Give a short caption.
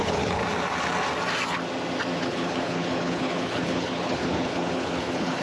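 Vacuum tanker's suction hose sucking out a grease trap, with the steady drone and hiss of the tanker's pump and intermittent gurgling slurps as water and grease are drawn up, while a high-pressure jetting hose sprays into the chamber.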